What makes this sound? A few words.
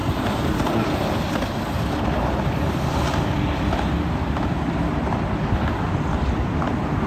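skateboard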